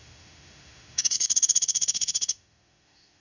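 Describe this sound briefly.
Pelatuk sampit, a small woodpecker, giving its 'tembakan' call.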